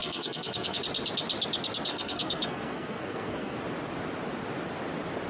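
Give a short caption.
Oriental dollarbird giving its harsh chattering call.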